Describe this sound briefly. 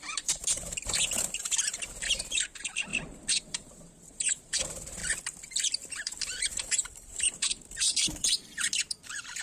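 A flock of budgerigars chirping and warbling.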